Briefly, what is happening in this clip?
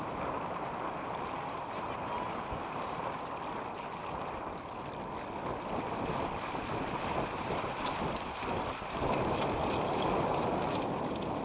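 Water rushing and splashing past the hull of a 29-foot sailing yacht under way, with wind buffeting the microphone.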